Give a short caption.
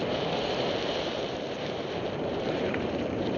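Steady rushing noise of a mountain bike riding a dirt singletrack: tyres rolling on dirt and wind across the camera microphone.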